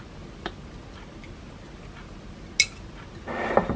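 Small tableware handling sounds: a faint tick, then a sharp click of wooden chopsticks against the ceramic pot about two and a half seconds in. Near the end comes a short scrape as the white ceramic pot is shifted on the counter.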